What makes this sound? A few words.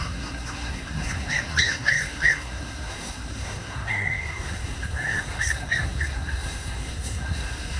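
puppy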